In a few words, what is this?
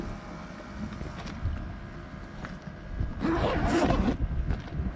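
wind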